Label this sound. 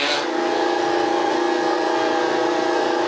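power tool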